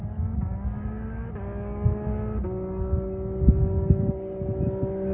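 Yamaha MT-09 SP's 890 cc inline-three with an open Spark exhaust, heard accelerating from a distance and shifting up twice, about one and two and a half seconds in: the pitch climbs and then drops back at each shift before holding steady. The engine grows louder as the bike approaches, with wind thumping on the microphone.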